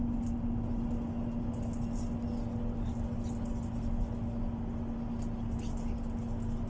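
Inside a MAN Lion's City Ü bus with its drivetrain running: a steady low rumble with a constant hum, and light ticks and rattles from the cabin fittings.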